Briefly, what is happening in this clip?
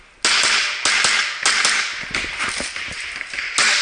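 Semi-automatic pistol fired in rapid strings of shots, with short pauses between strings.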